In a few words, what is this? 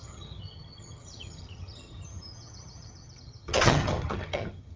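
door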